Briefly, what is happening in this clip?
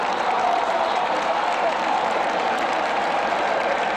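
Football stadium crowd cheering and applauding, a steady wash of noise from the stands.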